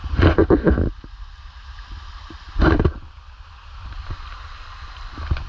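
Low rumble of wind and handling on a hand-held camera microphone during a walk on a muddy trail, with two louder bursts of noise, about half a second in and again past the middle.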